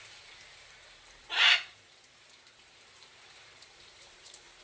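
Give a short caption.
Water from a hose shower spattering steadily on an aviary and its macaws, with scattered droplet ticks.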